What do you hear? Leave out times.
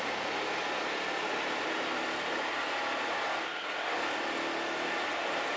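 Handheld power tool running steadily at high speed, cutting through the nails that hold a gutter to the fascia board.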